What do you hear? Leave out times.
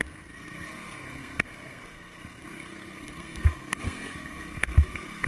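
Dirt bike engine running along a rough trail, its note rising and falling with the throttle. Frequent sharp thumps are heard as bumps jolt the mounted camera.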